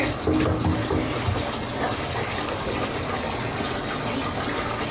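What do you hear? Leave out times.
Bathtub tap running, a steady stream of water pouring into the tub.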